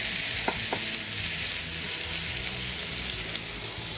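Chicken breast sizzling in a frying pan: a steady hiss of frying, with two light clicks of metal tongs about a second in.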